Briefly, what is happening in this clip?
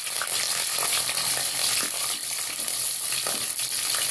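Slit green chillies frying in hot oil with whole spices in a stainless steel pressure pan: a steady sizzle with many small pops, as the pan is stirred.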